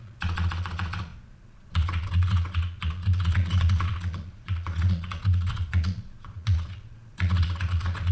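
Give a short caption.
Computer keyboard typing in quick runs of keystrokes, broken by short pauses.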